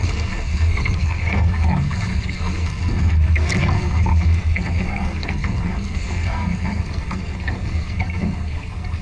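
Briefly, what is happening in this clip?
Challenger sailing trimaran under way: a steady low rumble of water rushing along the hull, mixed with wind on the microphone.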